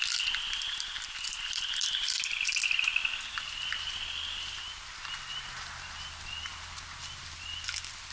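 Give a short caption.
A raccoon eating.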